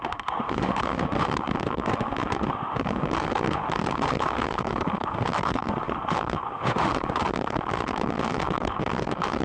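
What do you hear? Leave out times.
Mountain bike riding on a gravel track: a steady rattling, crunching rush of tyres on loose gravel and the bike shaking, with wind on the camera microphone.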